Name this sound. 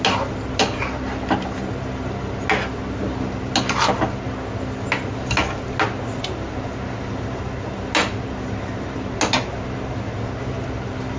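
spatula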